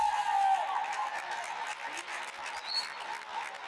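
A voice holds a long shout for the first second, then an audience claps and cheers, and the applause slowly dies down.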